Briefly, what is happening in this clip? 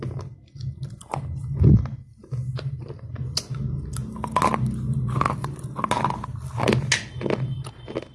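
Slate pencils being bitten and chewed close to the microphone: an irregular run of sharp, dry crunches and snaps.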